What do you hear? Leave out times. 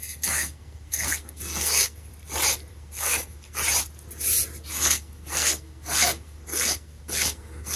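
A few quiet handling noises and a sharp knock from a hand press setting hardware in leather.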